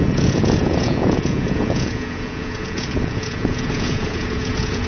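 Open-sided sightseeing cart riding along a path: a steady road rumble with irregular rattling and knocking from the cart's body and seat.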